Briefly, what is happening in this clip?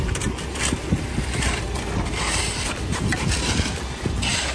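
Shovels and steel hand tools scraping and knocking in wet concrete as kerbing is laid in a timber form, over a low steady rumble.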